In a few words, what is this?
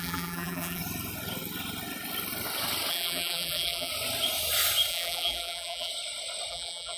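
vehicle engine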